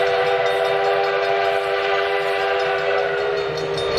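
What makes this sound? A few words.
steam whistle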